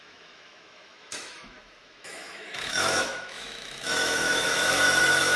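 Hand-held power tool working at a semi trailer's bare brake hub, after a couple of metal knocks: a short burst about two and a half seconds in, then a longer steady run with a whine from about three and a half seconds in.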